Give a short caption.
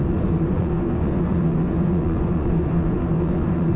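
Twin Mercury Racing 1550 V8 engines with M8 sterndrives running hard at speed, heard from on board as a loud, steady engine note over rushing water.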